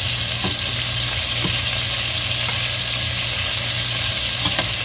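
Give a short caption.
Chicken pieces sizzling in hot oil in a stainless steel pot, a steady high hiss, with a few sharp clinks of a metal slotted spoon against the pot as the pieces are turned. A steady low hum runs underneath.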